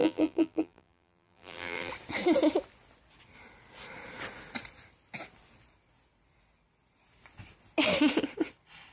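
A toddler's voice in short, high-pitched bursts of vocalising, four of them; the first breaks into quick stuttering pulses, and the last comes near the end after a quiet stretch of a couple of seconds.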